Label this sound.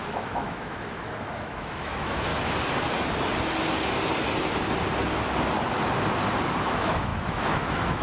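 road traffic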